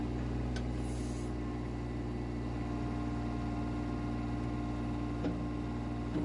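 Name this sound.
excavator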